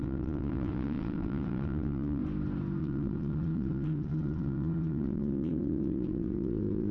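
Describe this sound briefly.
Motorcycle engine on the move.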